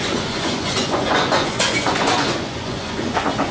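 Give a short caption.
Young children laughing and squealing excitedly, with occasional clinks of a metal pan and plates.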